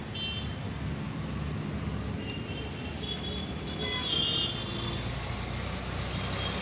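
Steady road-traffic rumble from a busy street, with a brief vehicle horn toot about four seconds in.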